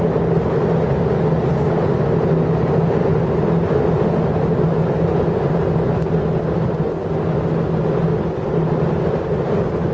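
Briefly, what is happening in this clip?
Steady, loud mechanical drone with a constant low hum that holds the same pitch and level throughout.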